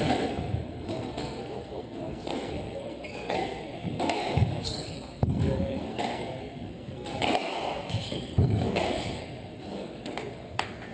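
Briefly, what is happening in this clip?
Squash rally.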